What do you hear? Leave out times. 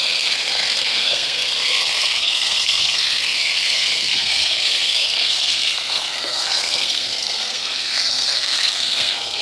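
Garden hose spray nozzle shooting a jet of water onto a dirt bike's front wheel and fender, a steady hiss and spatter as it knocks off caked-on mud.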